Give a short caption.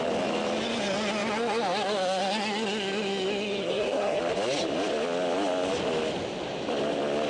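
Motocross dirt bike engine heard from a helmet-mounted camera, revving up and down as the bike rides the track's jumps and corners. Its pitch keeps rising and falling, with several short sudden drops in level where the throttle is shut off.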